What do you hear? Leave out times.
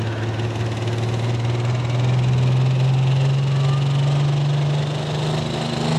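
Ford 9600 turbo-diesel pulling tractor under full load on a pull.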